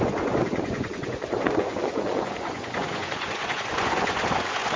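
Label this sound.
floodwater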